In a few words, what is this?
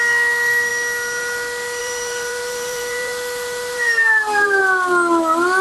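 angle grinder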